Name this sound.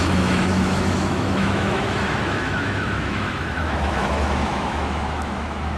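fire engine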